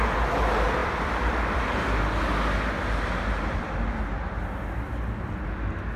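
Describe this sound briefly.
Road traffic on a riverside road.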